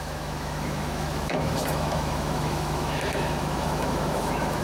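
A lathe's quick-change tool post and tool holder being handled as the tool height is adjusted: a sharp metallic knock about one and a half seconds in, then a couple of lighter clicks about three seconds in, over a steady low hum.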